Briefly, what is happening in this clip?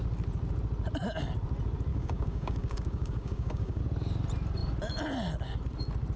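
Motor scooter engine running at low speed on a rough dirt track, a steady loud low rumble.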